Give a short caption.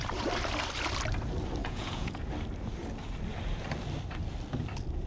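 Wind rumbling on the microphone.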